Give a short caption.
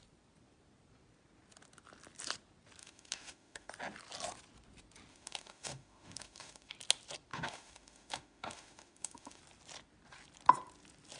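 Dense floam, slime packed with foam beads, being pulled and squished by hand: sticky tearing and crunching with crackling pops as the beads press together. It comes in irregular bunches.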